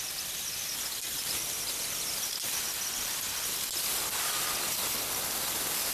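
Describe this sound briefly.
Welding on a steel car wheel arch: a steady hiss with scattered sharp clicks.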